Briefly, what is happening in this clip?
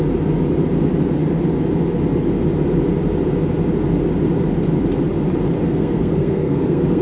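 Steady drone of jet engines and rushing air inside an airliner cabin in flight, with a low hum running under it.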